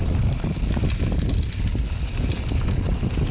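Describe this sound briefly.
Heavy wind buffeting the microphone, a steady low rumble with scattered clicks and rattles through it.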